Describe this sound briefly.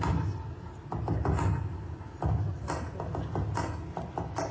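Tap dancing: tap shoes striking a stage floor in irregular clusters of quick taps.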